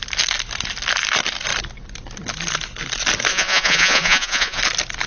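Foil wrapper of a Topps Chrome baseball card pack crinkling and being torn open by hand, in two bursts of crackling, the second longer than the first, with a short pause between them.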